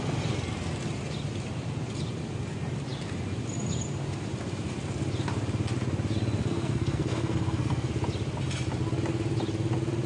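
Motorbike engine running amid street-market noise, its drone strongest in the middle, with scattered clicks and clatter.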